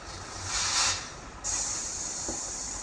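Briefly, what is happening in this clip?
Compressed air hissing from a bus's air system: a swelling hiss that cuts off sharply.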